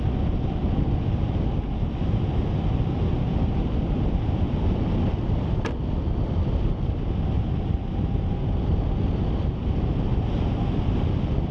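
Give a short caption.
Loud, steady wind rushing over the microphone of a camera mounted on a hang glider in flight, the airflow at flying speed.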